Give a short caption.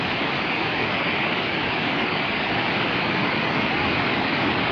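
Small sea waves washing up over a sandy beach, a steady hiss of surf with no marked swells or breaks.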